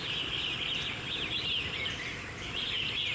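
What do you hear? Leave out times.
Outdoor ambience: many small birds chirping in repeated bursts over a steady high-pitched insect drone.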